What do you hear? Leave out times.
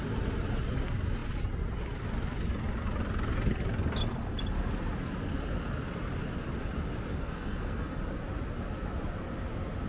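Road traffic noise.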